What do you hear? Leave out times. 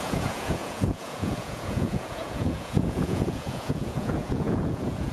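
Small waves washing onto a sandy shore, with gusting wind buffeting the microphone throughout.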